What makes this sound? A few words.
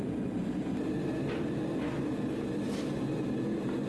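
forge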